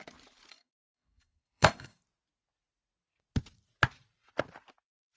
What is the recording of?
throwing logs on dirt
Throwing some small logs on dirt, recorded with a Roland R-26.
throw, twigs, dirt, wood, sticks, logs, ground